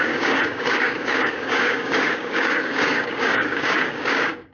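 3D-printed braiding machine running on its chain-and-sprocket drivetrain: printed gears, bike chain and bobbin shuttles clatter with a regular pulse a little over twice a second. It stops near the end.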